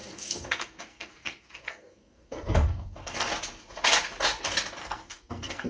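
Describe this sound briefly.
Irregular clatter and knocks of kitchen cleanup.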